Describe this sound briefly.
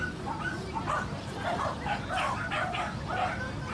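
Dogs yipping and barking over and over in short, quick yelps.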